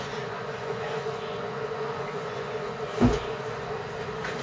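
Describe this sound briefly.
A few soft knocks and handling sounds.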